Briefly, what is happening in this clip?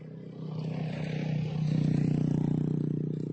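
Motor traffic passing close by on a road.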